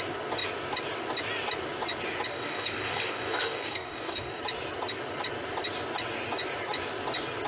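Regular ticking of a truck's indicator flasher, about two to three ticks a second, over a low steady cab hum. One sharper click about three and a half seconds in.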